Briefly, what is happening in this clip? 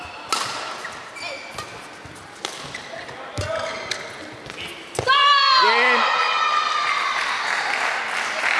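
Badminton rally: sharp racket strikes on the shuttlecock at irregular intervals.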